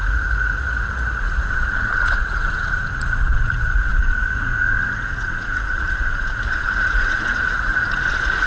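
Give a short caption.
Triton TR186 bass boat under way at low speed. Water washes and splashes along the hull right by the microphone, over a steady high whine from the running boat.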